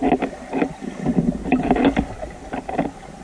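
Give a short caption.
Underwater sloshing and knocking from a spearfisher swimming with a camera-mounted speargun, picked up through the camera's housing in irregular surges.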